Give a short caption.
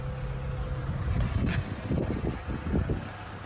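Inside a road sweeper's cab, a steady low hum gives way to irregular knocks and handling noise.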